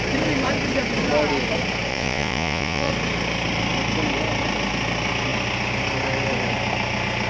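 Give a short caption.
A vehicle engine running steadily at idle, a low hum, with people's voices talking indistinctly over it.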